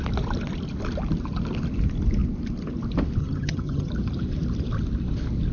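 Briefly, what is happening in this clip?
Water lapping against a plastic kayak hull over a steady low rumble, with scattered faint clicks.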